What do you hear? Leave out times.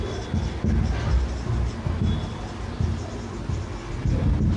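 Marker pen writing on a whiteboard: a string of faint, short strokes as the tip moves across the board.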